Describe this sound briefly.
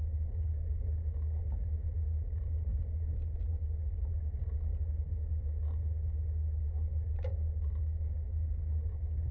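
Riding noise from a camera on a moving bicycle: a steady low rumble of wind and road vibration on the microphone, with scattered light clicks and rattles from the bike.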